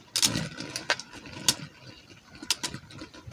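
Two Beyblade spinning tops spinning in a plastic bowl and clacking against each other, with several sharp, irregular clicks.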